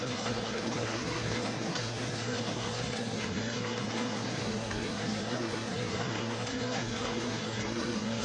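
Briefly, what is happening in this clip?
Combine harvesters running while harvesting grain.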